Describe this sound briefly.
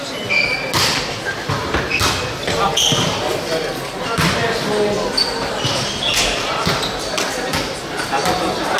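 Players and spectators shouting in an echoing sports hall during a volleyball match.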